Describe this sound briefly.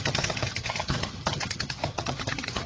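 Blank gunfire in a staged battle.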